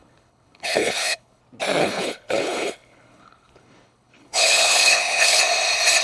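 Can of compressed air duster sprayed through its straw to blow out a brass propane fitting: three short hissing blasts about half a second in, then a longer blast of about two seconds with a steady whistle in it.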